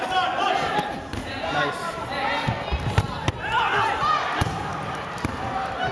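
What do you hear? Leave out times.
Red rubber dodgeballs being thrown, bouncing and thudding on a hardwood gym floor, many sharp hits scattered through, under continuous shouting and chatter from players and spectators.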